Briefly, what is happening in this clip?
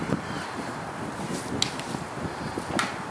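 Wind buffeting the microphone in gusts, with a few sharp clicks.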